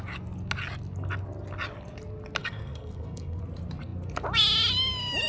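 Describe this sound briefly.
Kittens meowing at their food.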